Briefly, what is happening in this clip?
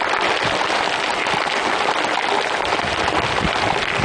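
Bicycle tyres rolling over a loose gravel track: a dense, steady crackle of small stones crunching.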